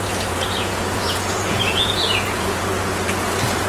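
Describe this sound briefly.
A honeybee colony buzzing steadily as a hive stands open and its frames are lifted out.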